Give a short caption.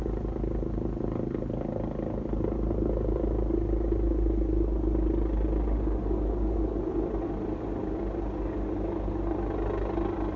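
Helicopter coming in low to land, a steady drone of rotor and turbine that grows louder as it nears overhead, over the low rumble of a car idling.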